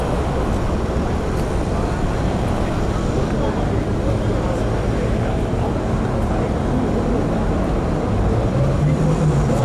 berlin: hermannplatz - the city, the country & me: 1st may riot soundwalk
soundwalk around hermannplatz, police cars, vans, trucks and water guns waiting on the revolution
the city, the country & me: may 1, 2011
Berlin, Germany, 1 May 2011, 20:13